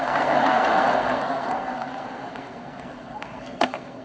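Audience applause and crowd murmur fading away over about two and a half seconds, then a single short click near the end.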